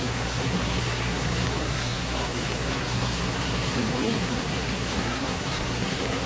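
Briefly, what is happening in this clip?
Steady low electrical hum from the sound system, with a faint, distant voice of someone speaking off-microphone.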